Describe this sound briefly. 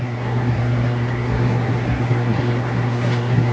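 Steady mechanical hum with a low drone, like running ventilation or air-conditioning machinery.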